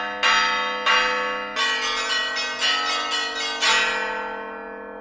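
Church bells struck in a short peal: a few spaced strikes, then a quicker run of them, then a last strong strike about four seconds in that rings on and slowly fades.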